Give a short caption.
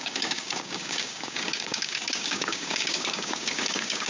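A child's wooden-sided wagon rolling over a concrete sidewalk, its hard wheels and loose wooden body giving a fast, irregular rattle and clicking.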